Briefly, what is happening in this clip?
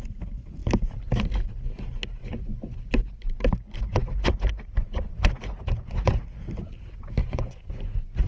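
Sea water sloshing and splashing against and inside a clear plastic kayak, with many irregular small splashes and clicks over a steady low wind rumble on the action camera's microphone.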